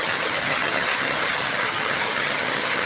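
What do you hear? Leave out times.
Waterfall pouring over rock close by: a steady, dense rush of falling water.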